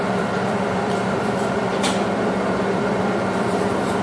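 Coal forge with its blower running: a steady mechanical hum, with a light metallic click about two seconds in.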